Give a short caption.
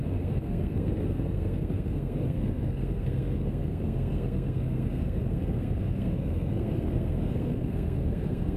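BMW F650GS motorcycle engine running under way.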